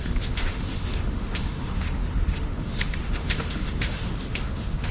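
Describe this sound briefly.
Footsteps on a wet, gritty path.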